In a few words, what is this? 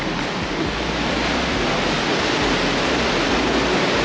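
ship wake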